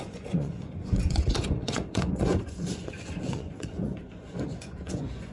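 Plastic laundry-detergent and fabric-softener bottles being handled and set back among other bottles: a scatter of knocks and clicks, loudest about one to two seconds in.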